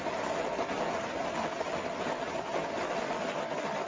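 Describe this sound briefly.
Fast-flowing floodwater rushing past in a steady, loud, unbroken roar of water noise.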